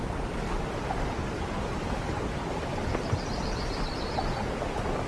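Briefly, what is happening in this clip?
Steady even hiss of wet-forest ambience, water- or rain-like.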